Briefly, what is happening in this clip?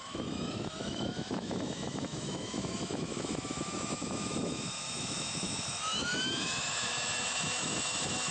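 Hurricane 550 radio-controlled model helicopter spooling up from standstill.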